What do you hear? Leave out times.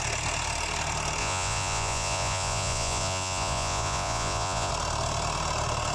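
StrongBull 90 hp tractor's diesel engine running steadily under load while it pulls a 24-disc harrow through the soil, growing gradually fainter as it moves away.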